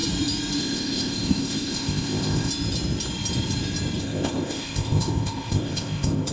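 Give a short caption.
Train rolling away past a road grade crossing, its wheels clicking over the rail joints, while the crossing's warning bell rings in quick even strikes as the gates lift after the train has cleared.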